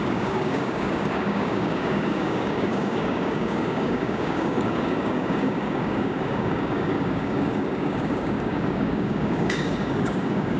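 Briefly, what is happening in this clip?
Budd-built R32 subway train running through an underground station, a steady rumble of steel wheels on rail.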